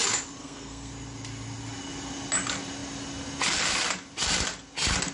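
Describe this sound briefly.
A pneumatic wrench run in short bursts, about six of them, loosening bolts on an automatic transmission case.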